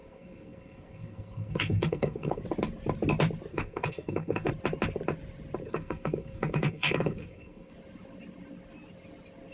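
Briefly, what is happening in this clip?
A gloved hand tossing raw beef chunks in a glass baking dish to work in the seasoning.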